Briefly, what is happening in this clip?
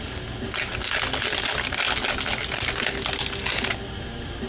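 Foil wrapper of a Panini Playbook football card pack being torn open and peeled back by hand.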